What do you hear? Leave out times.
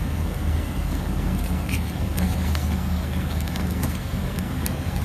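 Hobby knife blade scraping and nicking the thin plastic jacket of RG179 coax cable while stripping its insulation, heard as faint scattered clicks and scratches. A steady low hum runs underneath.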